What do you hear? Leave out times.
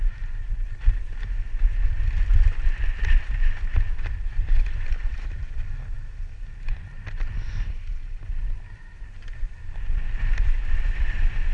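Mountain bike descending a rough dirt trail at speed, recorded from a helmet camera: heavy wind rumble on the microphone with frequent knocks and rattles as the bike hits bumps and roots.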